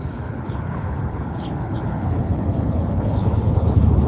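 A car approaching along a road, its engine and tyre noise swelling steadily louder with a growing low rumble. Faint, short high chirps, likely a small bird, repeat over it.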